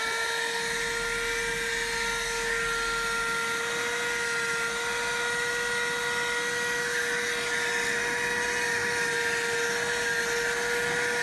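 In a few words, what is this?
vacuum cleaner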